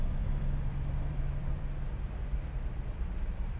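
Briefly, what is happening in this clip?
Car engine running at idle, a steady low hum heard from inside the cabin.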